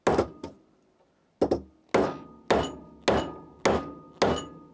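Soft-faced mallet striking a steel-shaft 3D-printer frame to drive it about 2 mm further down onto its blocks. There are eight blows: two close together at the start, then six about half a second apart. Each blow leaves a short metallic ring from the steel rods.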